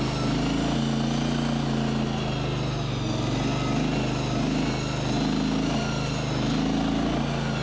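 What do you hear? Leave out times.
Tracked shed mover's small engine running under load with a wavering whine from its hydraulic drive as it carries a wooden shed.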